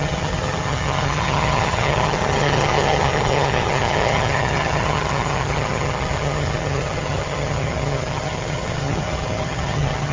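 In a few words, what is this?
truck engine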